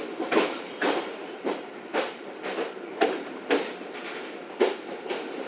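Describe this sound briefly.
Moving passenger train heard from inside a coach.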